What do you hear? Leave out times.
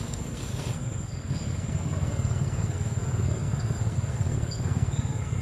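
Insects drone steadily at one high pitch over a low rumble, with a few short, faint high chirps scattered through.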